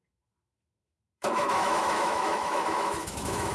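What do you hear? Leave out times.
Ranch King garden tractor's freshly swapped engine on a cold start.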